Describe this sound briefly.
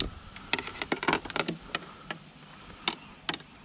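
Water splashing around a kayak while a snakehead is brought to the landing net.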